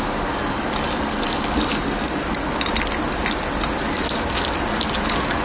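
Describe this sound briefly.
Bichon Frise puppy eating dry kibble from a ceramic bowl: scattered small crunches and clicks of kibble against the dish, over a steady low hum.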